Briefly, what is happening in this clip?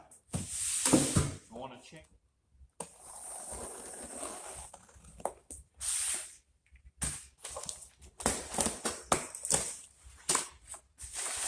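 Crumpled packing paper and a plastic bag rustling and crinkling in irregular bursts as a cardboard box is unpacked by hand.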